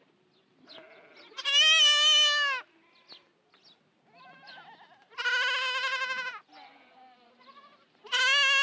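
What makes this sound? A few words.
goat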